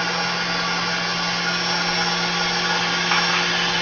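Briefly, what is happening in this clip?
Electric stand mixer whipping egg whites with a wire whisk in a stainless steel bowl. After a click.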